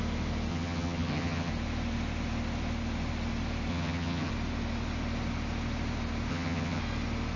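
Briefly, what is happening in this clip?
Millat 25 kW diesel generator set running steadily, a constant loud, low engine drone.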